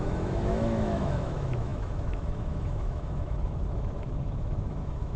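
KTM RC single-cylinder motorcycle engine revving up and then easing off about half a second in as the bike pulls away. It then settles into steady running while riding, under heavy wind noise on the microphone.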